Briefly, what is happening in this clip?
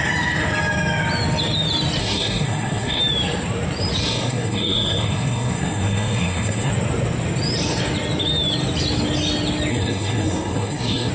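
Outdoor ambience of birds chirping and calling again and again, with a few longer drawn-out calls, over a steady high-pitched insect drone.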